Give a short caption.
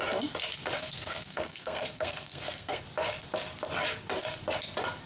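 Mustard seeds, cumin and curry leaves sizzling in hot oil in a non-stick kadai while a wooden spatula stirs them.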